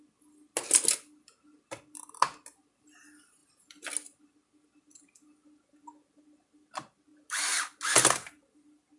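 Cordless drill-driver running in about five short bursts, driving screws down, with a few sharp clicks of metal parts being handled between the bursts.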